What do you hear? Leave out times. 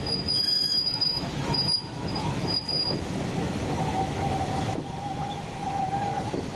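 Railway carriage wheels rolling slowly over the track and squealing on a curve.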